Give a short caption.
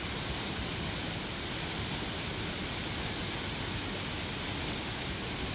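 Paraeso Falls, a 15 m waterfall, pouring steadily into its deep plunge pool: a loud, unbroken rush of falling water.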